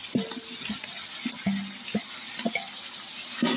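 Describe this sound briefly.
Large aluminium cooking pot with tomatoes in hot oil.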